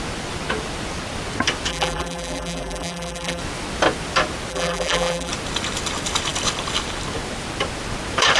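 Close handling noise of a bamboo fishing pole and its line and hook: scattered light clicks and knocks, with a louder short clatter near the end.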